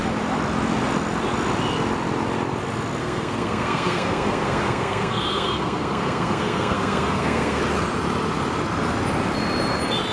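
Steady traffic noise of a busy city road, engines and tyres of passing cars and motorbikes, picked up from a moving vehicle.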